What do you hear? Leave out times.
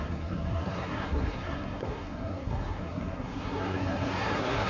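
Seaside ambience of waves washing in with wind.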